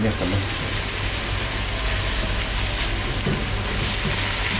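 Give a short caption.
Chopped onion sizzling in butter, ghee and oil in a pot while a spatula stirs it.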